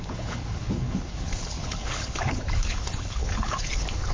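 Water trickling and splashing as a weed-tangled bundle of bamboo sticks is lifted and moved through shallow water, with scattered light taps. A low steady rumble runs underneath, and a sharp click comes right at the end.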